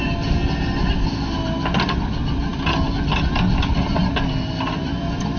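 Diesel engines of a JCB 3DX backhoe loader and tractors running steadily, with several sharp metallic clanks and knocks.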